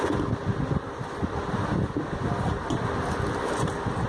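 Dough being kneaded by hand in a stainless steel bowl: irregular soft thuds and rubbing as it is pressed and turned against the steel, over a steady fan-like whir.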